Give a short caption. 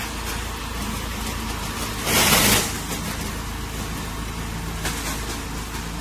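Machinery at a horizontal straw baling press running with a steady low hum.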